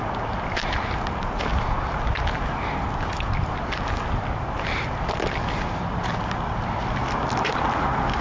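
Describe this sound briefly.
Slow, irregular footsteps on dry grass and dirt, heard as faint scattered crunches and clicks over a quiet, steady outdoor background.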